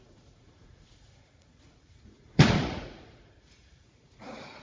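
A single loud slap-thud about two and a half seconds in, dying away over about a second in the hall's echo: an aikido partner landing on the training mat in a breakfall.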